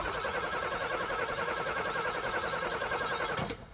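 A car engine running loudly and steadily, cutting off abruptly near the end.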